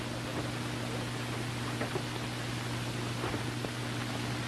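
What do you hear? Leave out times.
Steady low hum and hiss of an early 1930s optical film soundtrack, with a few faint, irregular knocks.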